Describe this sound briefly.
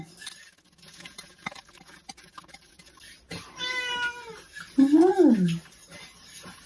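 A pet cat meowing to be fed ahead of mealtime: several rising-and-falling meows in three bouts.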